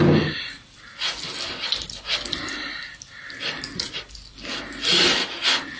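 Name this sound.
bottle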